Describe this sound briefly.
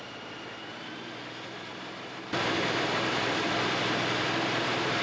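Compact diesel tractor engine working under load while its PTO-driven rotary tiller churns through the soil, a steady mechanical drone.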